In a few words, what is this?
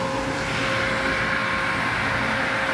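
pump motor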